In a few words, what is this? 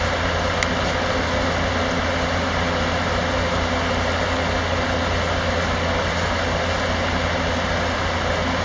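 background noise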